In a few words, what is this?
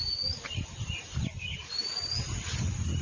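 bird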